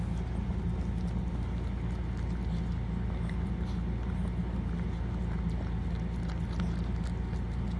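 Maltese mother dog licking and chewing at her newborn puppy, working through the umbilical cord: many small wet clicks and smacks, over a steady low hum.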